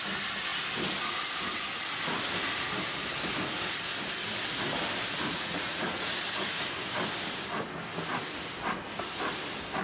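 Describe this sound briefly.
Steam locomotive blowing off steam with a loud, steady hiss.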